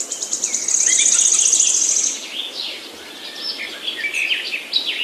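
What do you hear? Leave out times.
Songbirds singing.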